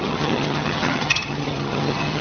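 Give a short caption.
Packmate C350-HL flow wrapper running as it wraps sponges into pillow packs.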